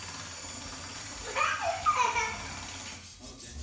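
UBTECH Jimu robot's geared servo motors driving its tracks as it spins in place: a steady mechanical whirring whine that starts suddenly and stops a little over three seconds later. A child's voice calls out briefly in the middle.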